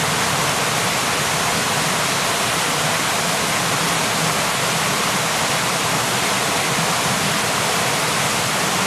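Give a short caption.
Steady, even rushing noise that does not change, with nothing else standing out.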